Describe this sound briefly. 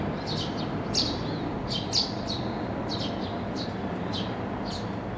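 Eurasian tree sparrows chirping.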